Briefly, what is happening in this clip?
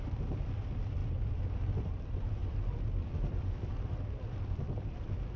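Steady rain falling on a moving Mercedes-Benz car, with tyre noise on the wet road and a low rumble from the car underneath.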